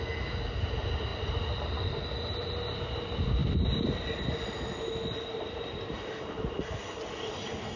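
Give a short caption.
Amtrak passenger train with a diesel locomotive rolling around a curve.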